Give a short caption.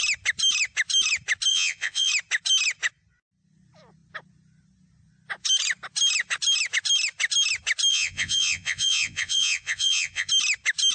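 Grey francolin calling.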